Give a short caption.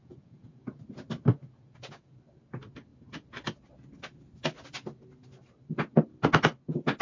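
Irregular knocks, taps and clatter of wood and tools being handled.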